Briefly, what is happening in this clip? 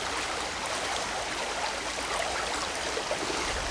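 Small stream running steadily, an even rush of water.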